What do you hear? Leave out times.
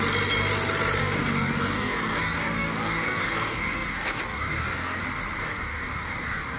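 New Holland 3630 tractor's three-cylinder diesel engine running under load as it works its front grab loader through a cotton pile, the engine speed shifting up and down with the work.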